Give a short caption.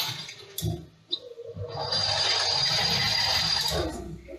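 Metal lathe turning a part, the cutting tool scraping the spinning metal workpiece with a faint high squeal.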